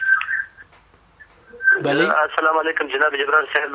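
A person speaking over a narrow, thin-sounding line like a telephone connection. A brief snatch of voice comes at the start, then a near pause, then continuous talk from about two seconds in.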